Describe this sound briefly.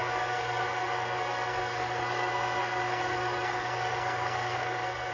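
Mini metal lathe running at steady speed, its motor and drive whining with several steady tones.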